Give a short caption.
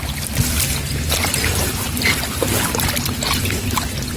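Hands rummaging through wet algae in shallow pond water, with scattered small splashes and wet squelches over a steady low hum.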